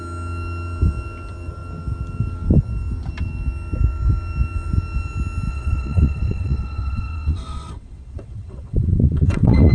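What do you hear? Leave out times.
Evinrude E-TEC 130 two-stroke outboard idling.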